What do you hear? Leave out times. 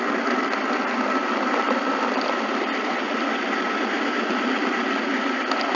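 HO scale model train running along the track, a steady mechanical whir with a faint steady whine and occasional sharp clicks.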